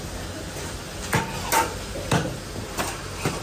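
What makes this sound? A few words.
metal clanking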